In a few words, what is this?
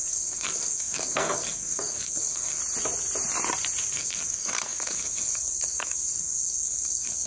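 knife cutting melon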